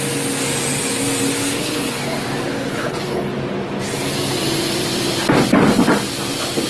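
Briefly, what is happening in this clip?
Hammer blows on wood.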